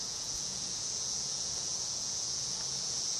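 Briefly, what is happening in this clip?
Periodical cicadas singing: a steady, loud, high-pitched drone that holds unbroken, with some low wind rumble on the microphone.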